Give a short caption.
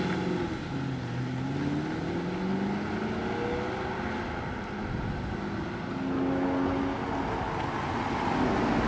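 Audi R8's 4.2-litre FSI V8 accelerating.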